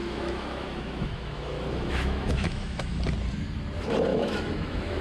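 Camera being handled and moved about: rubbing and scraping on the microphone, with several sharp knocks around the middle, over a steady low rumble.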